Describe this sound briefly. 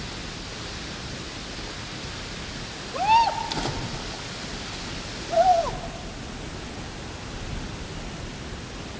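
Steady rush of a waterfall pouring into its plunge pool.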